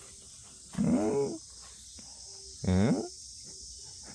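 Two short wordless vocal sounds, each rising and falling in pitch, about a second in and about three seconds in, over insects chirring steadily in the background.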